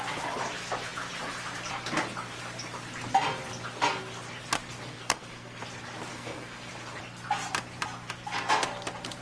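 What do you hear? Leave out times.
Kitchen clatter: a metal spatula and trays clink and scrape while burgers are assembled on a wire rack.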